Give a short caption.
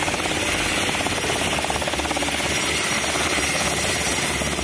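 Sikorsky UH-60L Black Hawk helicopter, with a four-blade main rotor and twin General Electric T700 turboshaft engines, running loud and steady as it flies in close and hovers low over the landing zone.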